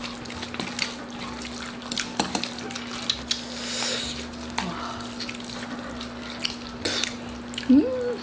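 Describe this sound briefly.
Spoon and chopsticks clicking and scraping against a bowl as rice is mixed into jjajang (black bean) sauce, with soft wet mixing and eating sounds.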